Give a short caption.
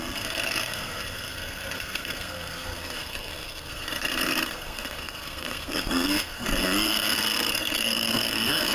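Kawasaki KX125 two-stroke single-cylinder dirt bike engine under way, its pitch rising and falling as the throttle opens and closes.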